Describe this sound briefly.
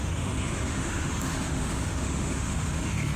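Outdoor ambience with a steady low rumble throughout, faint short chirps now and then, and a few small knocks or splashes as young macaques wrestle in shallow muddy water.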